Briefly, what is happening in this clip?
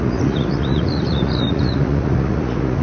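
Steady roar of distant surf breaking on a beach.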